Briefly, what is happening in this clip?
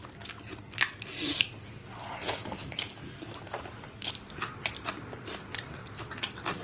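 Close-miked chewing and mouth sounds of a person eating fried rice and curry by hand: a dense, irregular run of small clicks and smacks.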